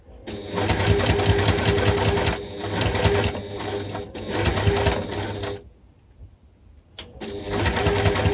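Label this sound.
sewing machine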